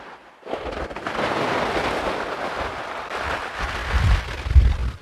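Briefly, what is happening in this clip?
Wind buffeting the camera microphone in gusts, over the sea washing on a shingle beach.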